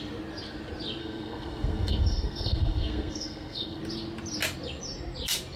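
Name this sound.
LEGO toy gun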